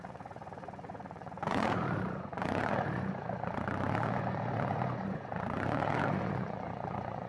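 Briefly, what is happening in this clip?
A vehicle engine revving repeatedly.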